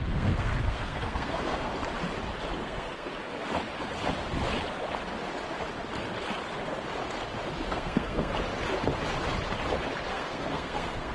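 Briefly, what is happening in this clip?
Rushing, splashing river water in a shallow rapid around a kayak, with the splash of paddle strokes.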